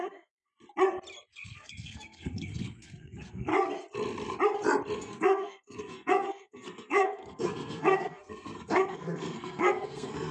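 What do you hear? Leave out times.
Large white bully-type dog barking repeatedly.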